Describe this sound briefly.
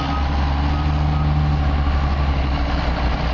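Diesel engines of a tractor and a JCB telehandler running steadily at work.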